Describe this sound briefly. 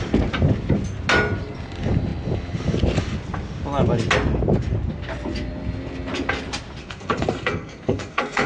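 Steers mooing.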